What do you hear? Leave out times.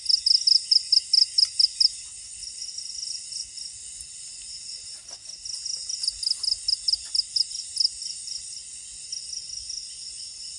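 A steady high-pitched chorus of forest insects at nightfall.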